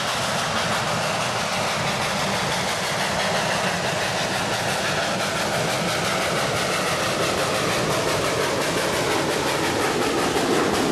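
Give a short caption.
Steam locomotive Western Maryland 734, a 1916 Baldwin-built 2-8-0 Consolidation, running past close by, its steam hissing and its wheels on the rails making a steady, continuous noise.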